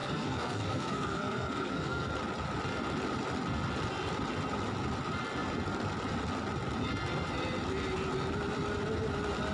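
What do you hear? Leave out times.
Heavy rain pelting a moving car's roof and windshield, heard from inside the cabin, mixed with the car's steady road noise. A faint steady high tone runs underneath.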